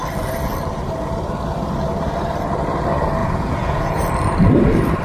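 Steady wind rumble on the microphone over choppy open water, swelling briefly near the end.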